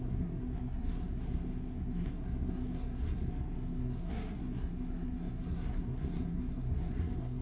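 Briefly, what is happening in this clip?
A steady machine hum with a constant low drone. Faint scattered taps and rubbing from the inner tube being pushed into a knobby tire around a steel rim.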